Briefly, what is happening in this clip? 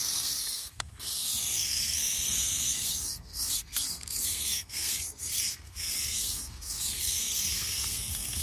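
Aerosol spray paint can hissing as a black line is sprayed, in long bursts broken by several brief pauses, over a low rumble.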